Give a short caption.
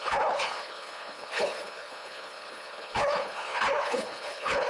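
A dog barks repeatedly at a running vacuum cleaner.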